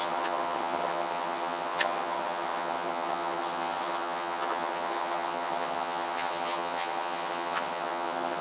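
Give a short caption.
Steady high-pitched insect chorus in woodland, unbroken throughout, with a few faint sharp clicks.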